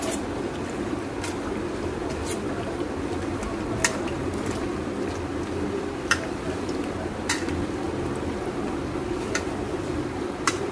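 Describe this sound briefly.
Hand squishing and kneading raw chicken pieces through a thick yogurt-and-spice marinade in a steel bowl, with a few sharp clicks scattered through it.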